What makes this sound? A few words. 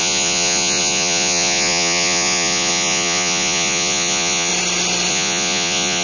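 pressure washer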